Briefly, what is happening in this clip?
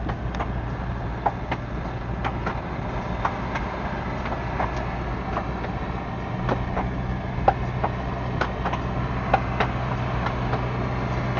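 Two Toyota Land Cruiser Prado 4x4s climbing a snowy track side by side, one on snow chains and one without.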